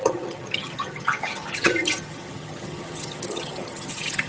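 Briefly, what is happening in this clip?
Water scooped with a dipper from a large glazed jar and poured over bare feet onto a stone slab: irregular splashes and drips, with a few sharp knocks in between.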